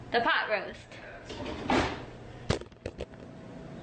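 A brief wordless vocal sound from a woman, then a single sharp knock followed by two lighter clicks, over a low steady hum.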